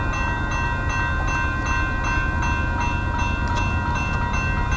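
Railroad crossing bell ringing in rapid, even strokes over the low rumble of an approaching Union Pacific coal train.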